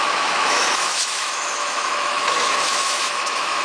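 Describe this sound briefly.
Bubble film bag making machine running.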